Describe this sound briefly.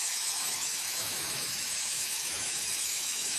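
CNC plasma cutter's torch arc cutting steel plate.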